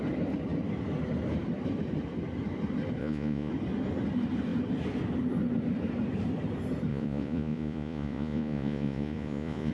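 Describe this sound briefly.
Container wagons of a long intermodal freight train rolling past close by: a loud, steady noise of steel wheels running on the rails.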